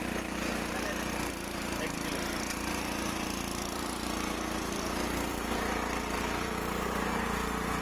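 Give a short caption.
Motor-driven flour mill (chakki) running steadily while grinding roasted chickpeas into sattu: a continuous hum of the drive with a dense grinding noise over it.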